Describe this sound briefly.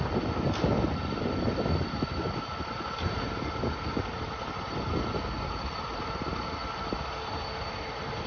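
A fire engine's diesel engine running in the station bay.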